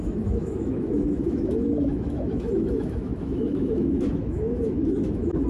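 Domestic pigeons cooing: low, overlapping, wavering coos running on without a break.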